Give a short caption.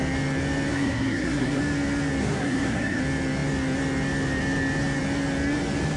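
Vehicle engines running while driving, in separate clips joined by hard cuts.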